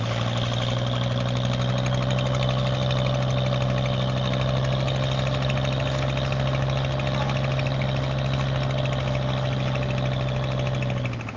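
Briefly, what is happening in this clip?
A boat engine running steadily with a low, even hum.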